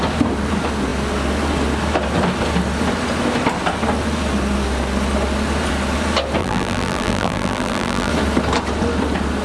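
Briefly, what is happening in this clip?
Zoomlion ZE210E hydraulic excavator's diesel engine running steadily with a low hum while it digs mud, with scattered knocks and clanks.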